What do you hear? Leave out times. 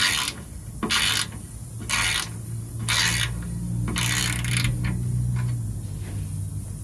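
Hand socket ratchet clicking in repeated back-and-forth strokes as it backs out a bolt on an aluminium truck skid plate.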